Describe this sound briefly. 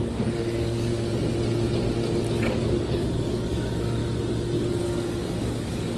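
Hydraulic scrap metal baler's power unit running.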